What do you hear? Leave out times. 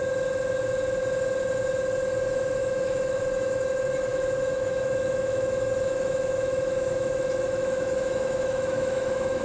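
JNR 583 series electric train standing at the platform, its auxiliary equipment running with a steady, even whine over a low hum and no change in pitch.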